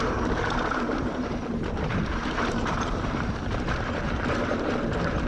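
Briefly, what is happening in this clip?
Wind buffeting the microphone over the rumble and rattle of a mountain bike rolling down a dirt trail, with frequent small knocks from bumps and loose rocks.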